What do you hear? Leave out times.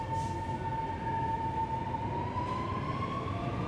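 North East Line MRT train accelerating away from a station, heard from inside the carriage. The traction motors whine in several tones that climb in pitch, level off and climb again, over a growing rumble of wheels on rail.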